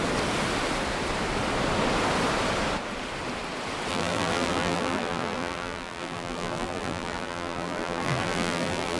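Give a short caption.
Small waves breaking and washing up a sandy beach.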